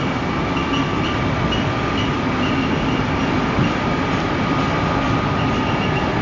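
A train running past with a steady rumble and a thin, steady high whine over it.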